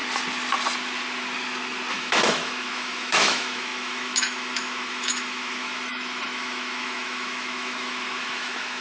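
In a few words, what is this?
ratchet wrench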